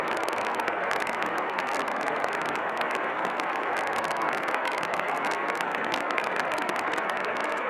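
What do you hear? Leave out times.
Steady engine and wind noise in the cabin of a Grumman single-engine light aircraft in flight, an even rushing drone that neither rises nor falls.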